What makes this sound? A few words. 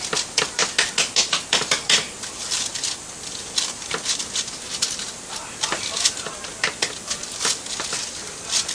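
hands patting meat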